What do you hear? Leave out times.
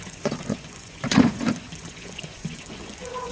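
Dry dead leaves rustling as they are gathered and dropped into a wheelbarrow, with scattered knocks from a garden tool.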